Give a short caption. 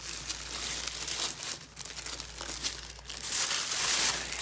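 Tissue wrapping paper crinkling and rustling as hands unwrap a rolled package.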